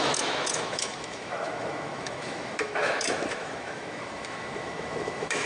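Scattered metallic clicks and knocks of an 8 mm Allen key being worked on the bolts that fix the heat exchanger to the automatic gearbox.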